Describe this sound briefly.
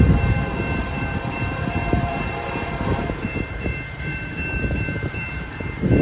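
Grade-crossing warning bell ringing steadily as a CN freight train approaches, with a low rumble from its locomotives.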